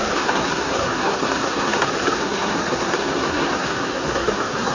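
A steady rush of gushing water, as the water-balanced cliff railway car's ballast tank is filled or emptied at the station.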